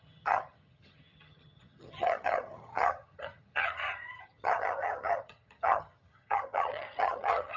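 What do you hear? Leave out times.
A Rottweiler puppy barking repeatedly, short sharp barks in quick volleys.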